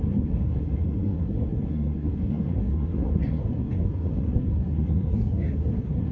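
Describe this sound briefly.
Steady low rumble of jet airliner cabin noise from the engines and airflow, with a few faint ticks.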